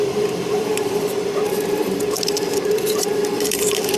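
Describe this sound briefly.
Clear acrylic eyelash boxes being handled.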